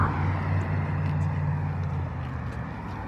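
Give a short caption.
A passing motor vehicle.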